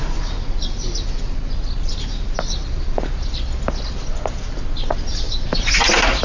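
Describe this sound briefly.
Birds chirping.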